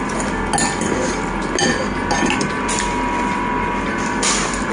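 Metal fork and spoon clinking against a ceramic bowl while stirring and scooping noodles. There are a few scattered sharp clinks, the loudest about one and two seconds in, over a faint steady hum.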